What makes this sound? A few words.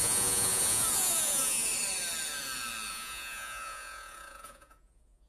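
vacuum cleaner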